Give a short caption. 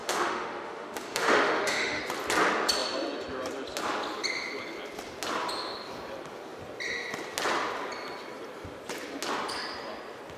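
Squash rally.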